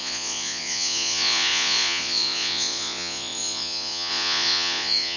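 Dawn chorus: many songbirds singing at once, a dense overlap of high whistles and chirps.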